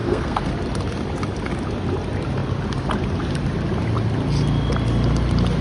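Street traffic: a steady low rumble with a few light clicks, growing louder in the last couple of seconds as a vehicle nears.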